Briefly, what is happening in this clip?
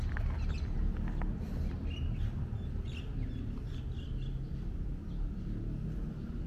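Birds chirping in short, scattered calls over a steady low rumble, with a few light clicks early on.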